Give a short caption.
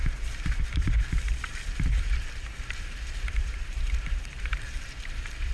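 Wind buffeting the microphone of a camera mounted on a bicycle ridden fast over a rough, muddy dirt track, with a steady tyre hiss and many small clicks and knocks as the bike jolts over the ruts.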